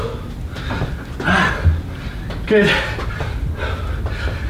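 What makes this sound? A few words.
breathing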